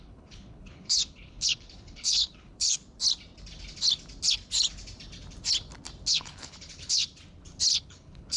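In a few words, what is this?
sparrow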